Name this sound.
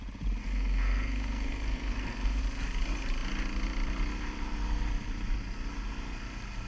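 motorcycle engine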